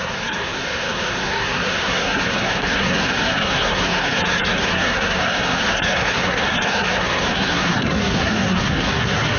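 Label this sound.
amphibious tool carrier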